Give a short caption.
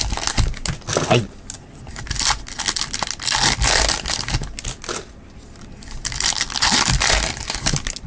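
Foil-wrapped Topps Chrome trading-card packs rustling and crinkling as gloved hands lift them from the box and stack them, with a pack wrapper torn open.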